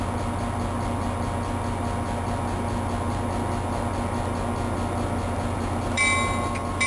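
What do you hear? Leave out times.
Metro-North GP40FH-2 diesel locomotive idling.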